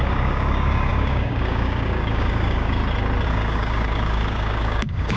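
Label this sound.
truck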